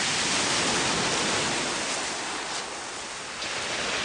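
Sea surf breaking and washing up a shingle beach: a steady rush of water that swells about a second in, eases a little and builds again near the end.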